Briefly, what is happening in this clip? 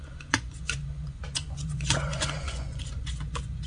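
Scattered sharp clicks and taps of a screwdriver on the metal terminal screws and plastic body of a mains plug as the screws are loosened. A low steady hum runs underneath.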